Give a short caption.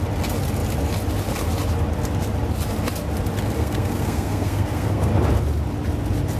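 Plastic cling film crinkling and crackling as it is rolled and wrapped around a soft potato-dough roll, over a loud, steady low machine hum.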